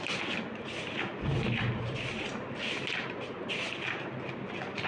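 Paper rustling as the pages of a workbook are turned and handled, in a string of short rustles, with a dull thump about one and a half seconds in.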